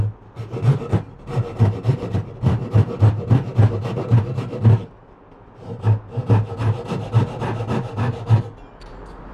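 Japanese double-edged (ryoba) hand saw cutting through a pine board on its coarse-toothed edge, in quick back-and-forth strokes of about two a second. The sawing pauses briefly around the middle, then resumes and stops shortly before the end as the cut goes through.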